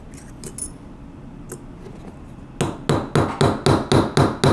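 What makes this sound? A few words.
hammer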